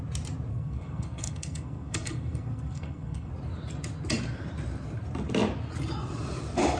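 Small scattered clicks and ticks of metal and plastic as a screwdriver loosens the ground screw on a standard wall outlet and the wires are worked free of it, with three louder clicks in the second half, over a low steady hum.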